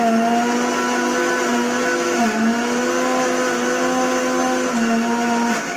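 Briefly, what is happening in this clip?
Electric mixer grinder running, grinding a paste; its motor pitch dips briefly a few times.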